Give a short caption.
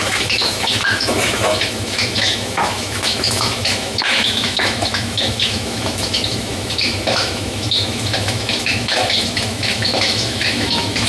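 Hard-boiled, peeled eggs deep-frying in hot oil in a wok: a steady sizzle with sharp pops and spatters at irregular intervals.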